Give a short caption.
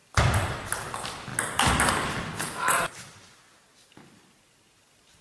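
Table tennis ball clicking back and forth in fast rallies, racket hits and table bounces echoing in a large sports hall.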